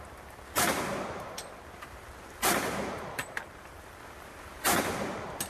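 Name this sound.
pistol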